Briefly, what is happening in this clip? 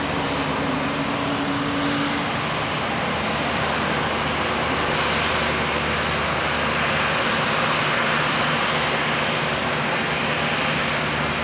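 Airbus A321neo airliner's jet engines running steadily, a continuous rushing noise with a low hum.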